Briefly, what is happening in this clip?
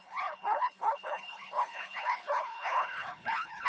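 Several harnessed sled dogs barking and yipping in rapid, overlapping bursts, the eager clamour of a team waiting to run.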